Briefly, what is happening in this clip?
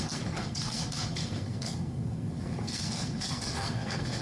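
Outdoor ambience in light rain.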